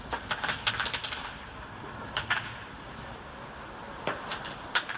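New Year's Eve fireworks and firecrackers going off: a quick cluster of sharp bangs and cracks about half a second to a second in, then scattered single bangs, over a steady low rumble of background noise.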